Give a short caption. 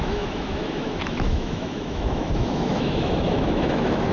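Surf breaking and washing up a sandy beach, a steady rushing noise with wind buffeting the microphone.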